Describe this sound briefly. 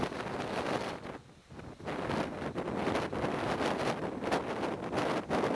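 Wind buffeting the camera microphone: a loud rushing that rises and falls in gusts.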